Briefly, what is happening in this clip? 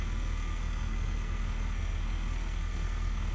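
Heavy engines of a concrete mixer truck and a Schwing trailer concrete pump running steadily together, with a strong low hum, while concrete is fed into the pump's hopper.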